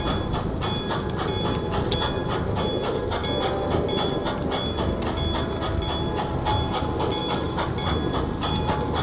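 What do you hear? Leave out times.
Model steam locomotive and its freight cars running along the track toward a trackside camera, a steady rapid clicking rhythm of wheels and running gear.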